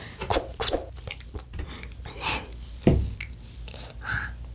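Close-miked small clicks and crackles of UFO wafer candies topped with popping boba being handled and picked up off a wooden board, with one louder knock about three seconds in.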